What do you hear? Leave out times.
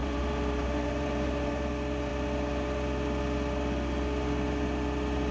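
John Deere 320 skid steer's diesel engine running steadily while it pushes and stacks snow, its pitch shifting a few times with the throttle and load.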